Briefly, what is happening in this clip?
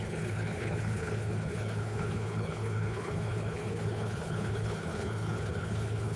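Grumman G-44 Widgeon's twin piston engines and propellers droning steadily in cruise flight, heard inside the cabin as a loud, even low hum.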